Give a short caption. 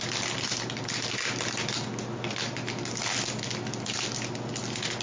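Clear plastic wrapper crinkling and crackling in irregular bursts as it is worked off a stack of trading cards.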